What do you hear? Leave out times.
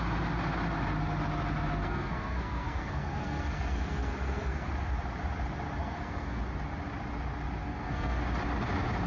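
Diesel engine of an intercity motorcoach running as the bus pulls away from the stop.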